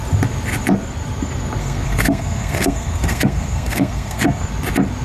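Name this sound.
knocking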